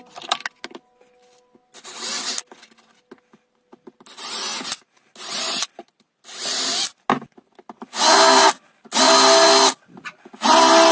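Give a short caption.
Cordless drill run into wood in short bursts. A few brief, quieter bursts come first.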